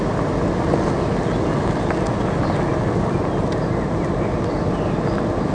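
Steady low rumble and hiss of an idling vehicle, with a few faint ticks.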